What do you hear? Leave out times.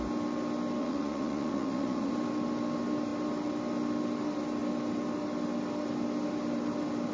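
Microwave oven running with a steady hum.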